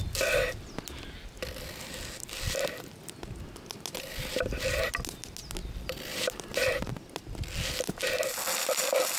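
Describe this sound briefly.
Crackling, crunching handling sounds of campfire cooking: sharp clicks and crinkles.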